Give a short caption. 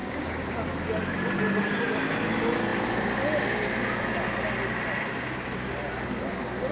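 Street traffic.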